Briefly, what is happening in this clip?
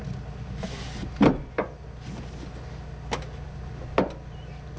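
Four sharp plastic knocks and thumps.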